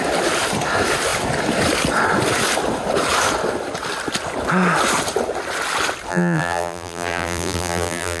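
Shallow stream water splashing and sloshing right at the microphone, with wind and handling noise, while an angler wades in to land a hooked king salmon. Two short vocal grunts come around the middle.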